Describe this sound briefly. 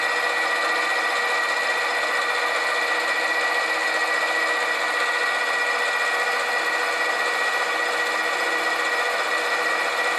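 Sieg SC4 metal lathe running steadily with a high, even whine while a 3/16-inch stainless steel rod is turned down in light cuts.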